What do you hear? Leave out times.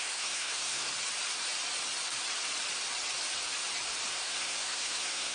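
Potato sticks shallow-frying in oil in a nonstick pan: a steady sizzle with a few faint crackles.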